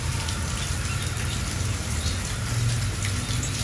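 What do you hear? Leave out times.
Outdoor ambience: a steady hiss with fine crackling over a low rumble.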